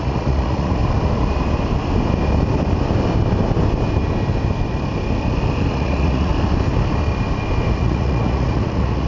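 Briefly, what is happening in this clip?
Riding noise from the 1979 Yamaha XT 500's single-cylinder four-stroke engine at a steady cruise, mixed with wind rushing over the camera. The level stays even, with no gear changes or revving.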